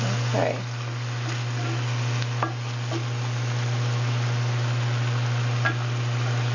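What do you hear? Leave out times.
Cubed beef chuck sizzling on high heat in an enameled cast-iron braiser, stirred with a wooden spoon that scrapes and knocks against the pan; the meat is cooking down in its own released juices.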